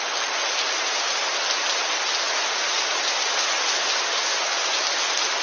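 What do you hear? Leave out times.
Heavy rain falling steadily: a dense, even hiss with a fine patter of drops.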